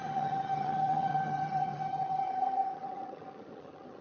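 Steady mechanical whine over a low hum from the single-turbo Nissan 370Z on the chassis dyno just after a power run, cutting off about three seconds in and leaving a quieter steady hum.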